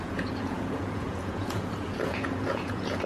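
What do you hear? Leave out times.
A person chewing a bite of fried chicken, with many small scattered mouth clicks and smacks, over a steady low hum.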